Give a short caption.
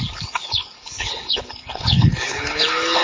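A cow mooing.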